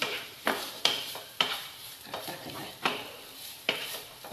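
A spatula stirring and scraping a frying grated-carrot and chicken filling around a non-stick pan, with irregular scrapes and knocks against the pan over a light sizzle.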